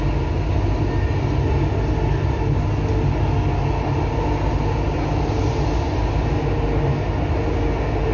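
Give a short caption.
Dubai Metro Red Line electric train running at speed on elevated track, heard from inside the car: a steady low rumble of wheels on rails, with faint humming tones coming and going above it.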